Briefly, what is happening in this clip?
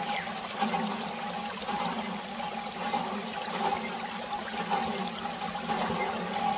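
Thin jet of water from a mini water pump splashing onto plastic toy trucks and wet concrete, a steady spatter, with the small pump motor humming under it.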